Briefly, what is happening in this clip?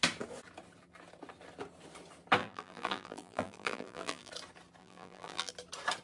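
Unboxing handling sounds: a cardboard box and plastic packaging rustling and crinkling, with many sharp knocks and clicks as the box and the RC car are handled on a table.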